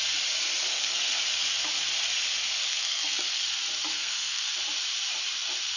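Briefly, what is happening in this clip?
Diced paneer, capsicum and onion sizzling as they are stir-fried in butter in a nonstick pan, with a wooden spatula scraping and turning the pieces. The sizzle is a steady hiss throughout.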